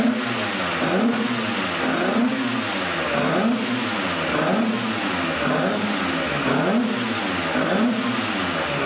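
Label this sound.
motorcycle engine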